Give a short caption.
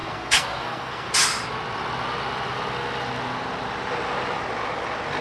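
Diesel engine of a six-wheel truck stuck in mud, running steadily.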